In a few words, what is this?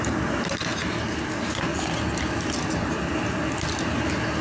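action figure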